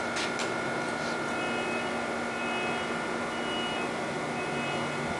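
Amtrak ACS-64 electric locomotive standing with its train: a steady hum and whir of cooling fans with high electrical whining tones, one of them breaking in and out. Two short clicks come about half a second in.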